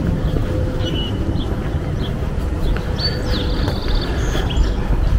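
Birds chirping a few short calls, once about a second in and again between about three and four and a half seconds, over a steady low rumble.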